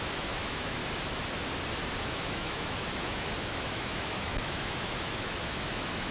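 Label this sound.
static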